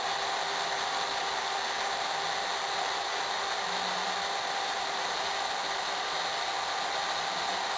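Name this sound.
CNC router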